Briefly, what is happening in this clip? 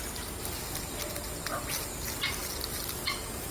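Kittens scrambling on an asphalt-shingle roof and in the leafy branches above it: scattered scratches, taps and leaf rustles.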